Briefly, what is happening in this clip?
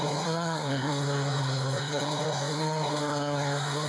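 Jonsered 2091 93 cc two-stroke chainsaw on a mini mill, running steadily at high revs while ripping lengthwise through a pine cant with a low-profile rip chain. Its pitch wavers briefly a few times as the load in the cut changes.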